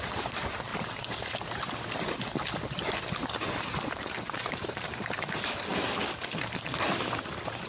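Pigs eating feed pellets off the ground: a dense, steady run of crunching, chewing and smacking clicks, mixed with rustling as their snouts root through the pine straw.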